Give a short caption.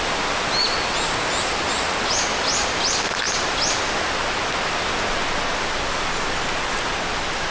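Steady rush of a flowing stream.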